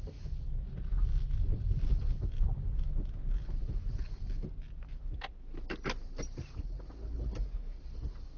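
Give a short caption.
Low vehicle rumble with scattered clicks and rustles of the phone being handled.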